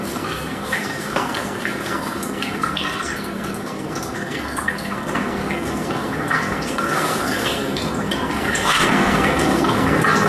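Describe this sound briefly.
Running water splashing and dripping.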